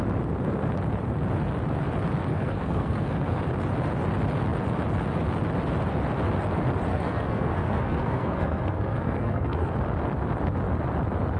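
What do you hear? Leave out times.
Paramotor engine and propeller running steadily in flight, with wind rushing over the microphone.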